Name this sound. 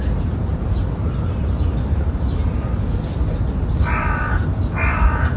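crow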